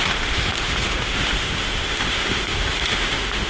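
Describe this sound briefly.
Meat sizzling in a frying pan over an open campfire: a steady hiss with scattered sharp pops.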